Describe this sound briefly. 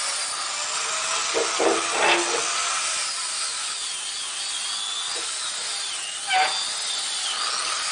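Wood being sanded during the chair's refinishing: a steady abrasive rubbing with wavering high squeaks, broken by four sharp knocks.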